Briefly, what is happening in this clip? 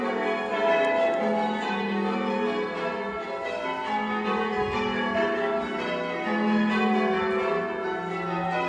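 The tower bells of St Mary de Castro church being rung in changes: a continuous rolling sequence of bells struck one after another, their tones overlapping, with no pause.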